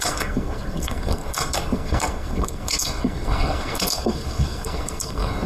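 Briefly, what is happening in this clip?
Wet smacking and sucking of a person licking sauce off their fingers, picked up close by the microphone.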